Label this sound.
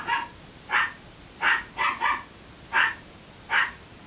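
dog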